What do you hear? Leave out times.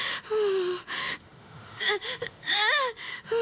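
Teenage girl in labour gasping and moaning in pain with each contraction.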